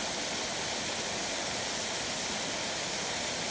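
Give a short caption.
A thin waterfall pouring down a rock face and splashing onto the rocks below: a steady rushing hiss.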